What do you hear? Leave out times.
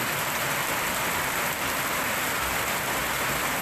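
Steady rain falling on wet concrete.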